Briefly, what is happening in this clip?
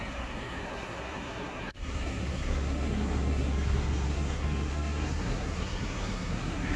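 Road traffic on a city street, a steady rumble of passing cars, with people's voices at times.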